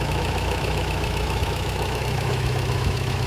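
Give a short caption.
1956 Triumph TR3's four-cylinder engine idling steadily with a knock, which the owner is puzzling over.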